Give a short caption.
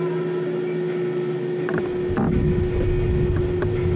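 Steady machine hum with a clear mid-pitched tone.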